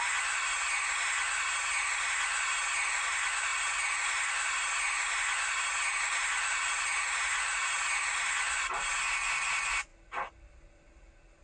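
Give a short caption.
Steam-locomotive sounds from a Hornby M7 model: a short whistle.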